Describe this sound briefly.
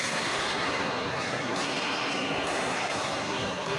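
A badminton doubles rally.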